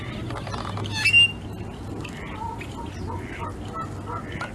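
Yellow-headed blackbirds calling: many short call notes, with one loud call about a second in.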